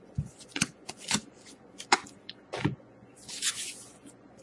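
Stack of 2012-13 Certified hockey trading cards handled by hand: cards flicked and slid against each other, a string of short sharp snaps and clicks with a longer swish about three and a half seconds in.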